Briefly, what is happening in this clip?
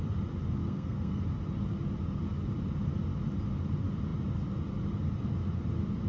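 Steady low rumble inside a jet airliner's cabin as it taxis, the engines running at taxi power.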